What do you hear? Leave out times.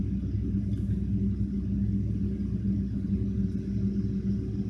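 Steady low cabin hum inside a parked Boeing 757-200.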